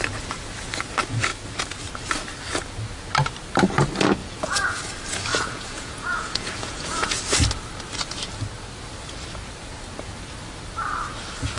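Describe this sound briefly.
Hands handling cloth bags, a fleece cover and the plastic pouch of a rechargeable hot-water bottle.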